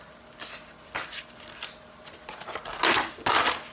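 Paper page of a spiral-bound picture book being turned: a few small clicks, then a short rustle about three seconds in.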